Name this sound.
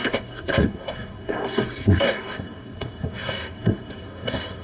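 spoon in pan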